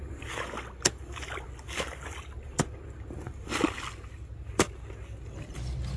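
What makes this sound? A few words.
hoe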